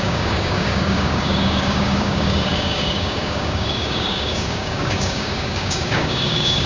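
Steady engine and road noise of a moving vehicle, heard from inside the vehicle, with a continuous low hum and a faint high tone that comes and goes.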